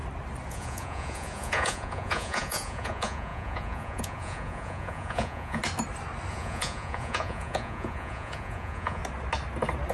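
Irregular small metal clicks and clinks as a bolt is fitted and turned by hand into a mobility scooter's steering pivot, with a cluster of louder clicks about one and a half to two and a half seconds in and scattered ones after.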